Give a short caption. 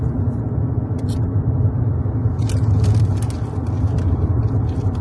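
Steady low rumble of a car heard from inside the cabin, with a few short clicks scattered through it.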